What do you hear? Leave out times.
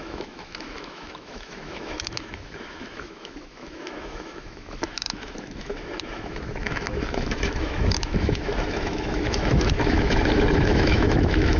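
Wind buffeting the microphone and rolling noise while riding along a track.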